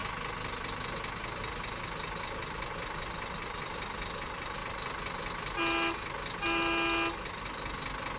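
A truck engine running steadily, with two loud horn blasts a little past the middle, the second slightly longer than the first.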